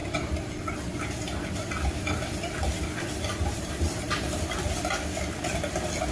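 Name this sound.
measuring cup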